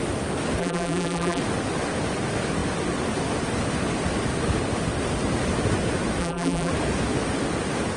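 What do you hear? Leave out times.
Steady, loud rush of receding floodwater flowing past, an even noise with no breaks.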